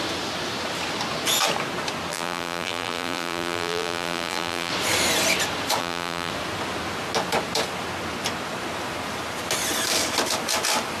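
Sharp clicks and knocks from handwork on an aluminum sheet panel. There is a loud one about one and a half seconds in, a few more around the middle, and a quick run of them near the end, with a brief rasp in between.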